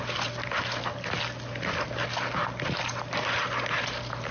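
Hands squeezing and mixing raw ground turkey with chopped onion in a plastic bowl: a run of irregular wet squelches and squishes.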